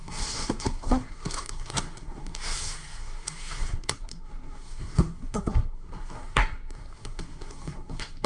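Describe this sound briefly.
A cardboard shipping case opened by hand: tape and flaps tearing and the cardboard rustling and scraping, with scattered sharp knocks as the metal card tins inside are handled and set down.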